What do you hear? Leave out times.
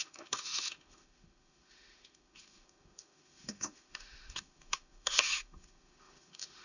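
Chewing and mouth sounds of someone eating a meal of rice, lentil soup and mustard greens: irregular short clicks and wet smacks with brief pauses.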